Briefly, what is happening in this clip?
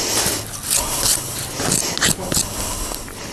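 A hoof pick scraping and picking packed dirt and mud out of a draft horse's hoof sole: a run of short, irregular scratchy strokes.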